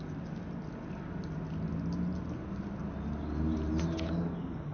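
Soft wet squishing and light clicks of hands rubbing an herb and garlic mix into raw filet mignon pieces over a small bowl. A low steady rumble runs underneath and swells briefly about four seconds in.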